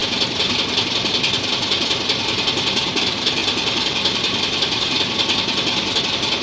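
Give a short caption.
Diesel injector test bench running steadily, its motor driving the fuel injection pump with a dense mechanical clatter and a high hiss.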